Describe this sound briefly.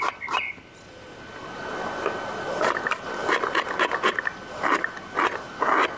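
Knife chopping on a wooden cutting board.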